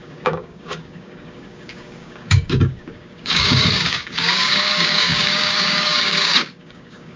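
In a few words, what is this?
drill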